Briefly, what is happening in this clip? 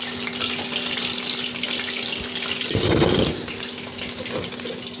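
Kakra pitha deep-frying in a pan of hot oil.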